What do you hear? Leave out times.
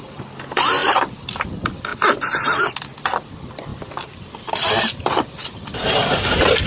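Cordless drill-driver unscrewing a plywood panel.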